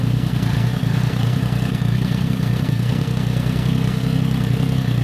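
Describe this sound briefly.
2013 Triumph Speed Triple's 1050 cc inline three-cylinder engine breathing through a Lextek RP1 slip-on silencer with its baffle removed.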